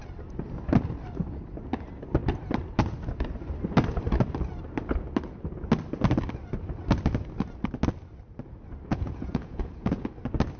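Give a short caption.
Aerial fireworks shells bursting.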